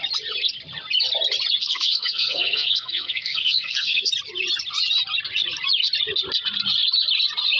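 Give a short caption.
A flock of budgerigars chattering and chirping, many birds warbling at once in a dense, unbroken high chatter.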